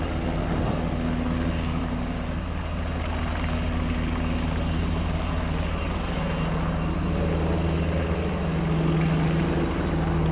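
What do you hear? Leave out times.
Australian Army Tiger ARH helicopters approaching: a steady rotor and engine drone that grows gradually louder as they near.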